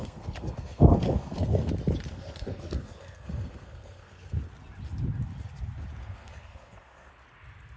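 Footsteps on grass and the thumps of a hand-held phone while walking, loudest about a second in, easing off and stopping near the end.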